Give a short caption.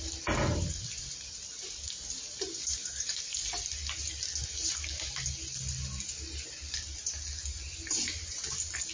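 Dried yellowstripe scad frying in a shallow layer of oil in a wok on low heat: a steady sizzling hiss with many small crackles.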